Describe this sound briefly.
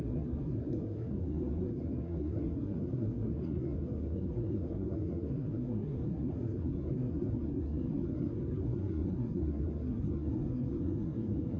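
Boeing 737-800's CFM56-7B jet engines and airflow heard inside the passenger cabin as a steady, even drone, mostly low rumble, with no change in pitch or level.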